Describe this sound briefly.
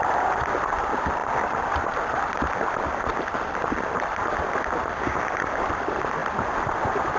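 Horses walking, hooves clopping in irregular steps on the lane and grass verge.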